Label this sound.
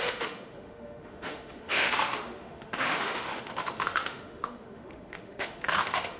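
noise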